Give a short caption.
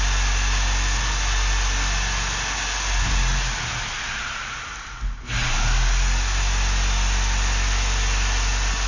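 Corded power saw running its blade along a door jamb to cut through any nails or screws holding the door frame.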